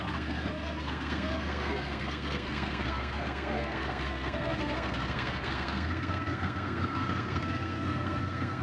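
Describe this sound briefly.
An engine running steadily with a low drone, under the chatter of a crowd of onlookers.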